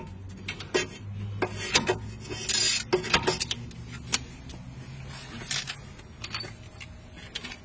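Hand ratchet and socket clicking and clinking as the rear brake caliper bolts of a BMW E39 are worked loose: scattered sharp metallic clicks, with a short quick run of clicks about three seconds in.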